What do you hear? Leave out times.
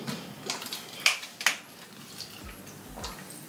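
Small plastic bottles and a packet being handled, squeezed and set down on a tiled floor: scattered light clicks and knocks.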